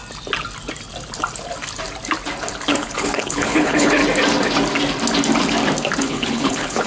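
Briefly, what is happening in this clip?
Water running down a homemade downspout built from tin cans joined with duct tape.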